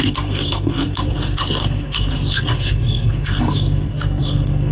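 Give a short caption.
Close-up crunching and chewing of soft freezer frost: an irregular run of small crisp crunches and clicks, with a handful of louder crunches spread through.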